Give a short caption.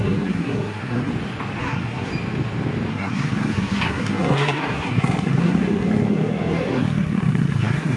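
Hitachi hydraulic excavator at work: its diesel engine revs rise and fall as the boom and bucket move, with repeated knocks and scraping as the bucket digs into broken concrete rubble on the pavement.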